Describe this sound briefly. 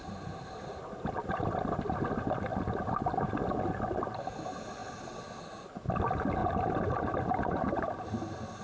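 Scuba diver breathing through a regulator underwater, heard through a housed camera: a thin hiss on each breath in.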